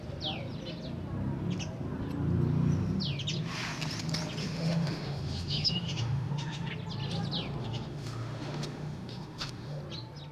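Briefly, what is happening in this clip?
Small birds chirping over and over, in short high calls that sweep downward, with a low steady hum underneath.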